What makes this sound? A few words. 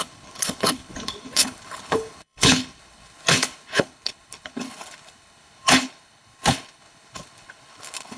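scraping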